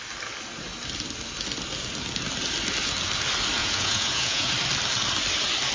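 N scale model train (Kato MP36PH locomotive with bi-level coaches) running on the track. It makes an even, high rushing noise of small wheels on rail and running gear that grows louder over the first few seconds as the coaches pass close by.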